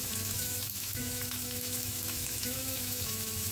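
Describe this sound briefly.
Minced meat, onions and yellow split peas sizzling as they fry in oil in a nonstick pan, with a spatula stirring and scraping through them, making scattered clicks against the pan.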